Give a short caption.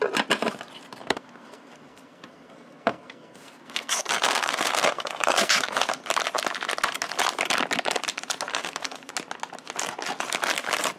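Crinkly foil blind-bag packaging being pulled out of a plastic toy bottle and unwrapped by hand: two long spells of crinkling and rustling.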